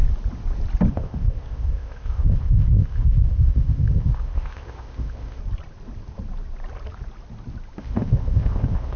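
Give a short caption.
Kayak paddling on a river: irregular paddle splashes and water knocking against the hull of a folding plastic kayak, over a low, gusty rumble of wind on the microphone.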